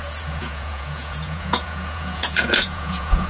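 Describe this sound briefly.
Kitchen knife chopping green onions on a cutting board.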